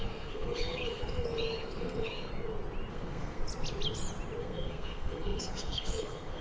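Birds singing, many short rising and falling chirps with a few sharper calls about three and a half and five and a half seconds in, over steady outdoor background noise and a faint wavering hum.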